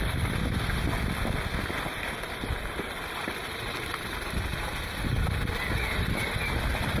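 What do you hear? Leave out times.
LPEpower pneumatic Lego V8 engine running fast on compressed air, a steady noisy hiss, with the model's plastic wheels rolling over paving stones.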